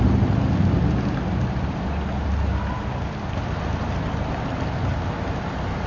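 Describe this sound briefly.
Boat engine rumbling low under a steady rushing wash of water noise.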